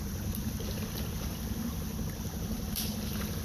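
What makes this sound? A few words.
ambience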